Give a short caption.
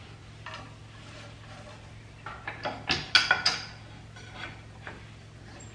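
Thin wooden molding strips being handled and set against the fence and clamp of a Ryobi compact mitre saw: scattered knocks and clicks of wood on the saw's metal and plastic.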